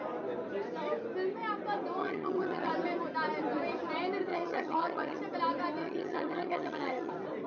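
Indistinct off-microphone speech and chatter in a large room, too faint to make out: a question asked from across the room.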